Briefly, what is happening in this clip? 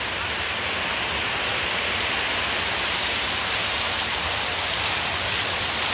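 Steady, even rushing noise with no clear source, like a wind or surf ambience bed.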